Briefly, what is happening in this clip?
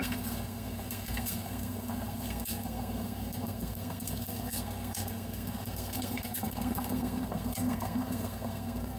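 Ramen broth bubbling steadily at the boil in a glass saucepan, with scattered sharp clicks as metal tongs and kitchen scissors knock against the pot while dumplings are cut up in it.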